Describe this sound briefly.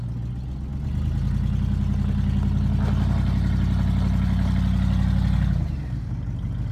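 A lifted Ford Bronco's engine running at low speed under load as it crawls over rocks, the throttle easing off and coming back on several times.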